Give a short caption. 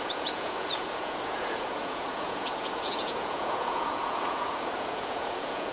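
Small birds giving short, high chirps in scattered small groups over a faint, steady outdoor background hiss.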